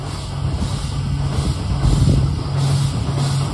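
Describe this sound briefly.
Bucyrus-Erie 50-B steam shovel's steam engines running as the shovel works, with a low pulsing rumble.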